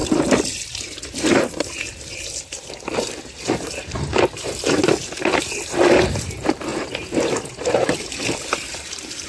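A stream of water from a pipe splashing over a plastic toy truck as it is rinsed and rubbed by hand. The splashing comes and goes unevenly, with a few sharp knocks, the loudest about halfway through.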